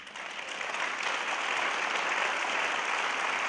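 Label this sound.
applause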